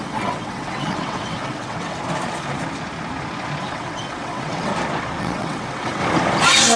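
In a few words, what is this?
railcar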